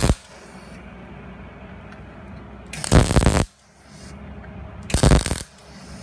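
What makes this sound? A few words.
welder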